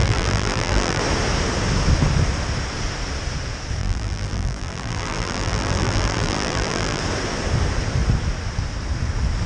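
Small waves breaking and washing up a pebble beach in a steady wash, with wind buffeting the microphone in a low, uneven rumble.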